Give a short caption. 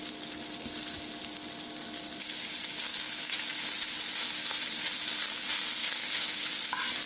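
Stir-frying in a nonstick frying pan: oil and gapao minced meat sizzling.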